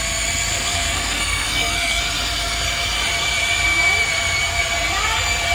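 Huina remote-control excavator's electric motors and gearboxes running with a steady whine made of several held tones.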